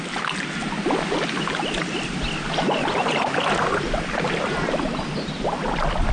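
Light footsteps and rustling along a sandy creek edge, then, just before the end, a sudden loud rushing splash as a thrown cast net lands on the water.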